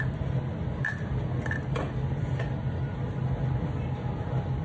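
Stainless steel mixing bowl clinking and knocking as dough is kneaded in it by hand: four ringing clinks in the first half, the loudest a little after a second in, then only a steady low hum.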